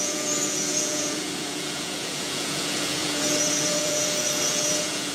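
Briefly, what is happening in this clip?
Four-spindle CNC wood router running and carving a pattern into a wood panel: a steady spindle whine over the hiss of the dust extraction.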